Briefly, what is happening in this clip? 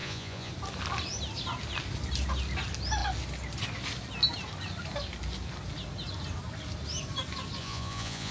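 Chickens clucking and calling.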